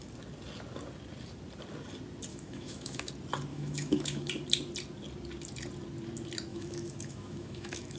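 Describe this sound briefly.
A person chewing a mouthful of dry Funfetti cereal, the sprinkled corn puffs crunching in irregular bites.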